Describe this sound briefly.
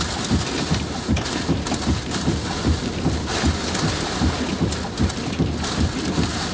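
Heavy rain driven sideways by severe thunderstorm winds, gusting past 80 mph, hitting the vehicle. A steady hiss with scattered sharp ticks of drops, over rapid, uneven low thumps of wind buffeting.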